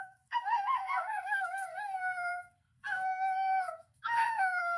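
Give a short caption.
A curly-coated dog howling along with a girl who howls to it.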